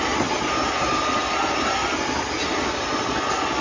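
Milking parlour machinery running steadily: a continuous hiss and hum from the milking vacuum system and equipment.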